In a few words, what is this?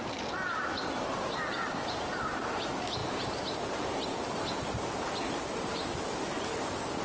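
insect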